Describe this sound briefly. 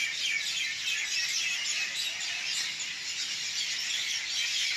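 A dense, continuous evening chorus of a large flock of birds, many overlapping high chirps and squeaky calls at once.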